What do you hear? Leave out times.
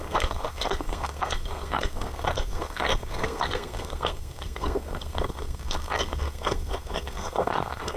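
Close-miked biting and chewing of cheese pizza crust: a dense run of crisp crunches and sharp mouth clicks.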